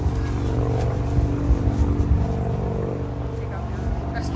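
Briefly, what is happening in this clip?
A steady low engine hum.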